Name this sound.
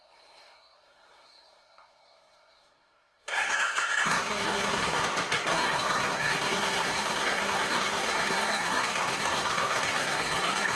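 motorcycle engine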